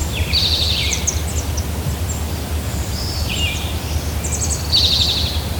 Sherwood Forest - Quiet Morning
Some people are night owls, some are early birds -- it's genetic; you can't help what you are. I find the early morning wonderfully fresh and inviting, with the trees full of life in the morning sun -- and very little else moving.
Major elements:
* Birds (crows, starlings, chickadees, seagulls, finches, an owl, a woodpecker, and several others I can't identify)
* Cars and trucks
* Airplanes (jet and prop)
* Dogs
* A rainshower ends the recording session